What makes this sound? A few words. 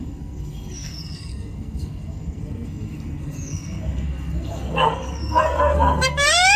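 parrot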